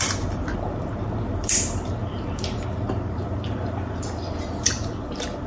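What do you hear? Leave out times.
Eating sounds at the table: scattered small clicks and taps of fingers working crab and shrimp shells against dishes, over a steady low hum.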